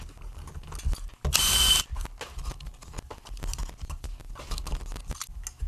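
Black plastic pocket door pull being pushed and worked into its cutout in the door, with repeated clicks, knocks and scraping over a low rumble of handling. About one and a half seconds in comes a brief hiss with a whine, about half a second long.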